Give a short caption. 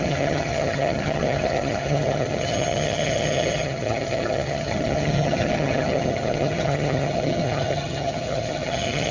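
Underwater recording of a scuba diver breathing through a regulator: a steady watery rush.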